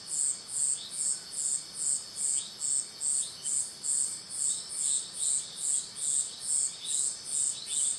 Iracambi - loud declination
recorded at Iracambi, a NGO dedicated to preserve and grow the Atlantic Forest